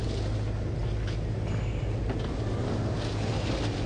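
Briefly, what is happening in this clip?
Fishing boat's engine running with a steady low drone.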